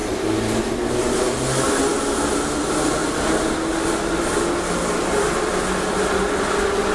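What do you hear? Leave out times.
Metro train heard from inside the car, pulling away.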